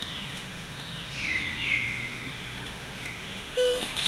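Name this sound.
animal calls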